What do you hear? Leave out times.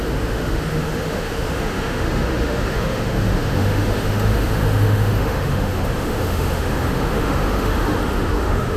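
Street traffic: a steady low rumble of motor vehicles.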